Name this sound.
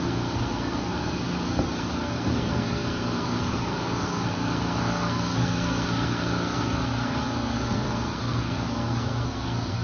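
vehicle engine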